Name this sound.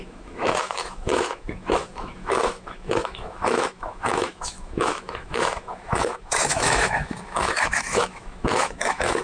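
ice chewing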